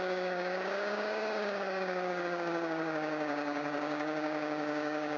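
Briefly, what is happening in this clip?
Chicago Electric 18-volt cordless 1/2" hammer drill running under load, drilling into masonry with a small masonry bit.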